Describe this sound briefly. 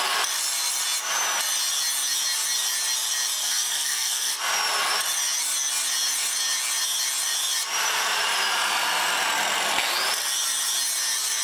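A 4.5-inch angle grinder grinding the cutting edge of a steel lawn mower blade.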